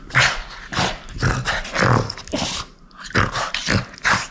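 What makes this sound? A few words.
dog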